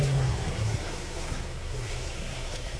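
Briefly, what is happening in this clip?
An off-road SUV engine held at high revs.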